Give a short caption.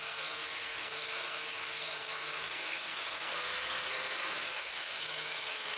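Angle grinder with a flap disc grinding the steel edge of a car door skin to peel the old skin away.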